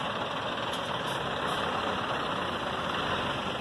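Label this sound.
truck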